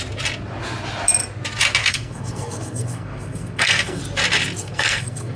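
Toothbrush scrubbing small carburetor parts in a shallow metal tray of petrol, in short scratchy strokes. About a second in, a small metal part clinks sharply against the tray.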